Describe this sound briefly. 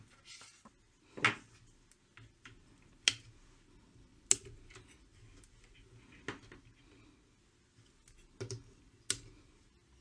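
Side cutters snipping the wires off an old can electrolytic capacitor on a valve radio's steel chassis, with metal clicks and knocks as it is worked loose.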